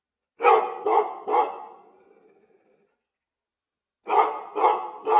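A dog barking: two groups of three quick barks, about half a second apart, the first group about half a second in and the second near the end, each trailing off with a short echo.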